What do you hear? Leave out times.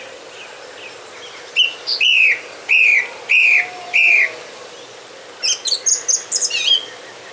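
Songbirds singing in a dawn chorus.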